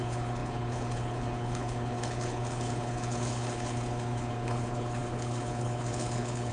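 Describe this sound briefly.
DC stick (MMA) welding arc from a VEVOR 140A inverter welder set to 60 amps, burning a rod on 1/8-inch steel: a continuous hum with a fine crackle, at an even level throughout.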